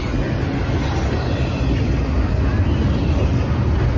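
Double-stack intermodal container train passing close by: a steady, loud rumble of the cars' wheels rolling over the rails.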